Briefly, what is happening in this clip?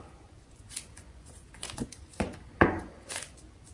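Books and their packaging being handled: rustling and crinkling, with a few soft thuds as books are picked up and set down.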